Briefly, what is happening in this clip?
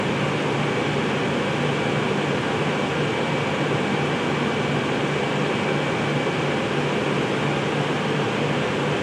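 Steady background room noise: an even hiss with a faint, thin high tone running through it, like a fan or air conditioner.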